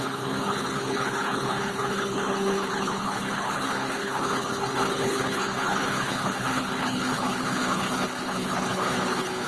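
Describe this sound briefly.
Small 50cc ATV engine held at a steady high pitch against its rev limiter, the rear tyre spinning in a burnout on wet pavement.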